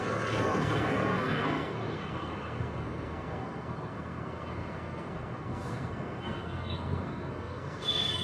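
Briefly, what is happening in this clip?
Outdoor traffic noise: a steady rumble of passing vehicles.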